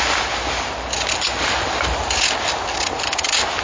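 Knife cutting a peeled potato in half: scattered short scrapes and clicks, with a quick run of small clicks near the end.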